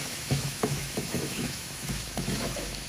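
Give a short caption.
Wooden spatula stirring kidney beans, onion and tomato in a frying pan: irregular soft knocks and scrapes over a steady sizzle.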